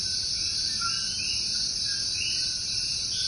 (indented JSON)
{
  "title": "Puerto Diablo, Vieques, Puerto Rico - Vieques Coqui Chirps",
  "date": "2013-03-10 19:32:00",
  "description": "Coqui chirps and other ambient noise behind our place on Vieques",
  "latitude": "18.16",
  "longitude": "-65.43",
  "timezone": "America/Puerto_Rico"
}